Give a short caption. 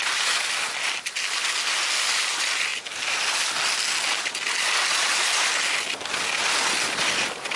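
Skis scraping and carving over snow on a downhill run, a continuous hiss that swells and drops with each turn and briefly dips between turns.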